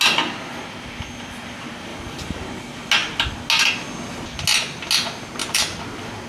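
Light metal clicks and clinks from a brake line fitting being threaded onto a brake master cylinder and a wrench being set on it: about six short, sharp ticks scattered through, over a faint steady hum.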